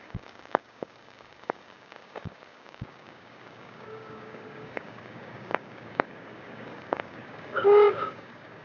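Scattered clicks and hiss of an old optical film soundtrack, then a horn sounding a single held note: faintly about four seconds in, then two louder short blasts near the end.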